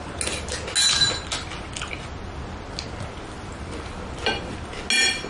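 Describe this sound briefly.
Metal spoons clinking and scraping against a ceramic plate and bowl while eating: scattered sharp clinks, each with a brief ring.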